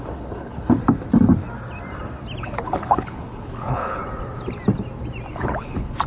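A few sharp knocks against a plastic kayak about half a second in, then water sloshing and gurgling as a large catfish is lowered over the side and released.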